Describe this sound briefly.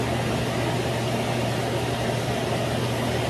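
Steady low hum of a kitchen vent fan.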